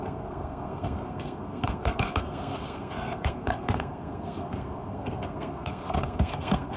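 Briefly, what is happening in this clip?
Hands handling a paper toy medical-chart booklet: pages turned and fingers rubbing and tapping on the card.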